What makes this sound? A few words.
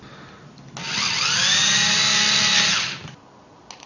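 cordless screwdriver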